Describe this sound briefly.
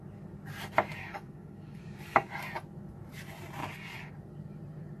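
Kitchen knife cutting a green bell pepper on a plastic cutting board.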